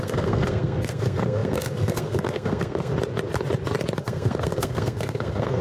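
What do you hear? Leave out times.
Aerial fireworks shells bursting in a rapid-fire barrage. Sharp cracks follow one another with no break, over a constant low rumble of overlapping booms.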